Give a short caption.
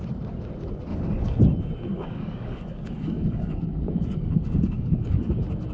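Water slapping and sloshing against a plastic kayak hull over a steady low hum.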